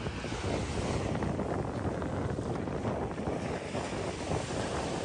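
Surf washing up onto a sandy beach, with wind buffeting the microphone in a steady low rumble.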